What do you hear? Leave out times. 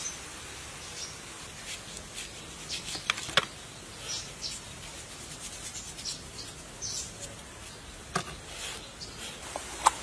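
A knife working a raw pumpkin.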